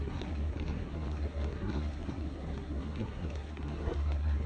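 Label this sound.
wind noise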